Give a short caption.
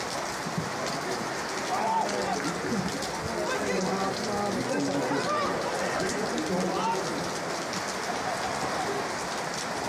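Steady rain, with scattered voices calling out now and then above it.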